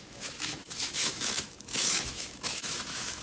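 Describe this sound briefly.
Clear plastic cling wrap faintly crinkling and rustling in irregular crackles as it is pulled back and bunched in the hand.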